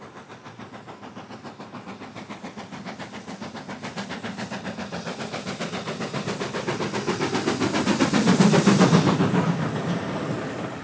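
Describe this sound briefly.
GWR Manor class two-cylinder 4-6-0 steam locomotive 7828 Odney Manor working a train, its exhaust beating in an even rhythm that grows steadily louder as it approaches.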